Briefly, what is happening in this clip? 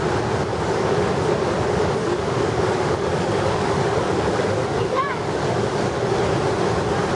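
Floodwater pouring out of a dam spillway from a full reservoir: a loud, steady rushing of churning water and spray.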